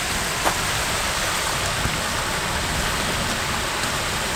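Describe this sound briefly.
Steady rush of water running through a beaver dam, with wind buffeting the microphone at times.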